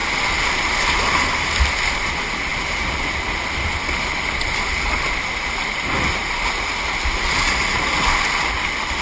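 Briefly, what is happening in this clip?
Steady rush of whitewater as a kayak runs through the rapids and wave trains of a flood-high river, with a few light knocks.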